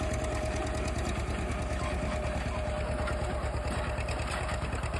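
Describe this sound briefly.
John Deere 620's two-cylinder engine pulling a 12-foot disc under load, its exhaust beating steadily.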